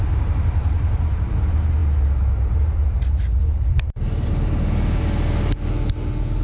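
Steady low rumble of a 1961 Chevrolet Impala driving along, heard from a camera on its hood, with wind noise on the microphone. A few brief clicks come through the middle, and the sound cuts out for an instant about three and a half seconds in.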